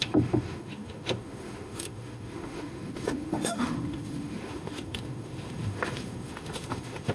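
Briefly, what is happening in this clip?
Metal hand tool clinking, tapping and scraping against a rear disc brake caliper assembly. It comes as irregular short metallic clicks and knocks, some in quick clusters of several taps.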